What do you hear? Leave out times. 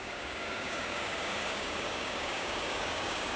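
A BLS Cargo electric locomotive and its intermodal freight train of trailers and containers rolling past, with a steady noise of wheels on rails.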